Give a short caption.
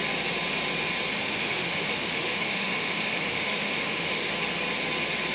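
Countertop blender running steadily, pureeing chickpeas into hummus.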